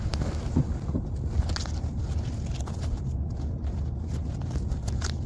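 Soft rustles and faint crinkles from hands unpacking a plush toy from its cardboard box and fluffing it out, over a low steady rumble.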